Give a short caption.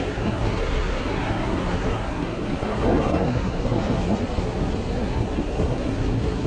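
Gulf of Mexico waves breaking and washing up the sand in steady surges.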